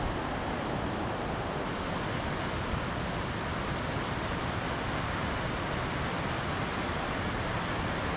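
Steady rushing of the Kootenai River's waterfall and rapids, an even wash of water noise, which cuts off suddenly just before the end.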